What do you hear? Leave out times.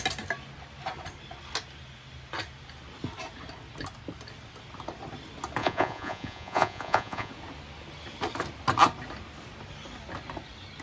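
Irregular clinks, taps and knocks of metal parts being handled and set in place as a Fuji Spray Mini Mite 4 turbine's motor assembly is fitted into its metal cabinet, coming in short clusters with pauses between.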